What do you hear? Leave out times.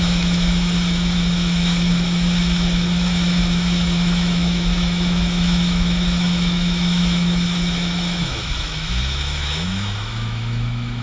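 Jet ski engine running at a steady cruising speed over the rush of water.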